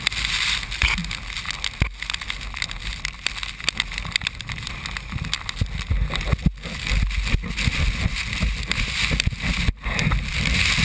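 Storm-force wind buffeting an action camera's microphone: a gusty low rumble with a steady hiss of wind-blown sand, rising and falling in strength, with a few momentary drop-outs.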